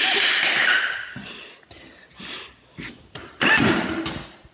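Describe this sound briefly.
A claw hammer banging down on a concrete floor: about five hard, irregular knocks, each trailing off after the hit.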